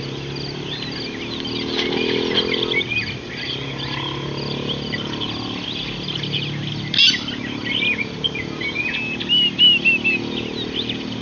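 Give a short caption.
Wild birds chirping and trilling in the bush, with a few louder calls standing out. Under them runs a low, drawn-out rumbling hum that comes and goes.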